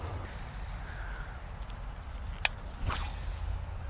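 Steady low wind rumble on a chest-mounted camera's microphone, with one sharp click a little past halfway and a short scuffing rustle about half a second later, from handling noise as a fishing rod is picked up.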